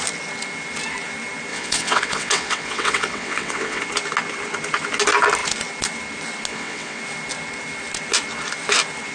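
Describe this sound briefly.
Small clicks, taps and scraping of fingers handling a tiny laptop circuit board and its metal parts on a wooden tabletop.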